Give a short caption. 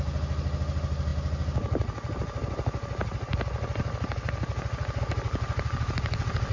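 Honda Forza 300 scooter's single-cylinder four-stroke engine idling steadily just after starting, a quick even pulse heard at the exhaust.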